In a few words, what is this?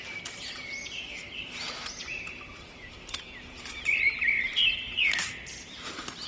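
birds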